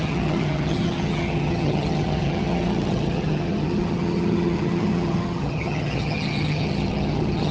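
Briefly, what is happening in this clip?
Indoor racing go-kart's engine running hard on the track, its pitch rising and falling with the throttle through the laps, heard from on board the kart. Brief higher squeals of the tyres come through several corners.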